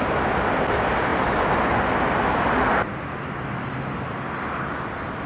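Shinkansen bullet train passing at full speed, giving a loud, steady rushing roar. The roar cuts off abruptly about two and a half seconds in, leaving a quieter, even rumbling hiss.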